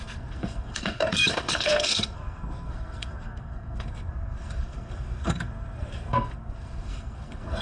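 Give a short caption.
Metal clamps and hand tools clinking and clanking against each other and the concrete as they are handled and set down.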